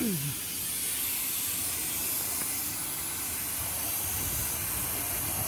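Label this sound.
air leak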